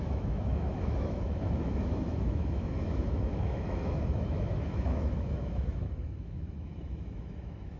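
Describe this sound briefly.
Empty coal wagons of a freight train rolling past on the rails.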